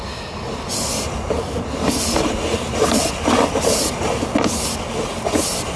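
Sewer inspection camera's push cable being pulled back out of the line, a steady low rumble with several sharp clacks and knocks as it moves.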